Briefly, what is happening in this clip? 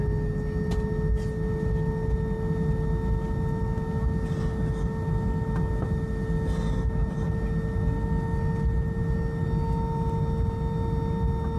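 Cabin noise of an Airbus A319 taxiing: the steady low rumble of the jet engines at idle and the wheels rolling on the pavement, with a steady hum held throughout.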